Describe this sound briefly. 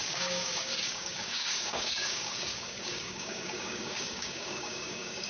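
Water hissing in a hot wok over a gas burner.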